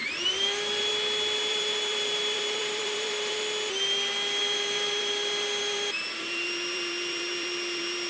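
Milwaukee M18 compact handheld vacuum (0882-20) clicked on, its fan motor spinning up to a steady high whine. The pitch steps down twice as it runs on batteries with less charge, showing suction dropping with battery power. Near the end the motor winds down with a falling whine.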